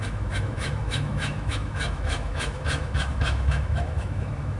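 Pen scratching on paper in quick short strokes, about four a second, as a fringe of hair is drawn in line by line; the strokes stop a little before the end.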